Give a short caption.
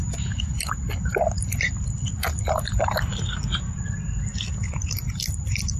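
A long-tailed macaque chewing and biting into soft, juicy yellow fruit up close: irregular wet smacks and small clicks of its mouth on the pulp, with no pauses of any length.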